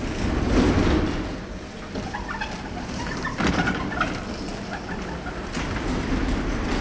berlin, urban hospital - entry hall door
Urbahnkrankenhaus / Urban Hospital
entry hall, squeaking automatic door, people moving in and out
Berlin, Germany, 11 January 2010